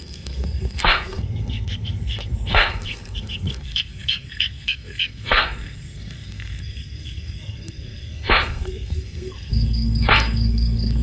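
Frogs calling in wet grass: five loud, short croaks one and a half to three seconds apart, with a run of quieter, quicker calls between them in the middle. A faint, high insect chirring goes on behind.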